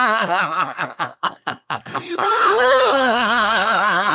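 A person laughing in rapid 'ha-ha' pulses. The laughter breaks off into a second or two of choppy fragments and clicks, then comes back in a long run before stopping just before the end.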